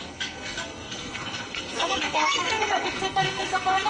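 Children's voices and background chatter, quieter for the first half and busier from about halfway through, with a brief high excited voice.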